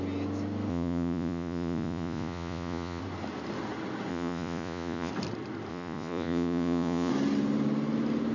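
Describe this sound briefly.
In-cabin sound of a 1983 VW Rabbit GTI's engine pulling through the revs.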